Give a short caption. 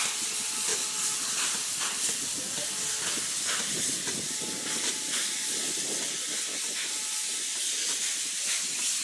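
Chinese-built JS-class 2-8-2 steam locomotive working steam as it moves its train off, with a loud, steady hiss and sharp exhaust chuffs.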